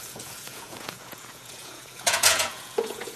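Kitchen clean-up noise: a low steady hiss, then a short, loud rustling clatter about two and a half seconds in, as dishes are handled and dried at the counter.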